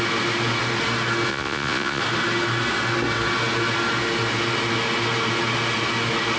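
Steady hum and hiss of a running machine, with one light click about halfway through.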